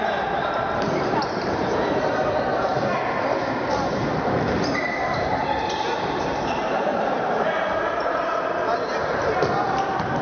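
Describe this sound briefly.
Indoor futsal game: players' voices calling across the court, with the ball being kicked and bouncing on the wooden floor, all echoing in a large gym hall.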